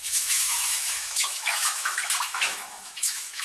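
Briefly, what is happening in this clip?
Hands scraping and rubbing over a soft, clay-like stone block.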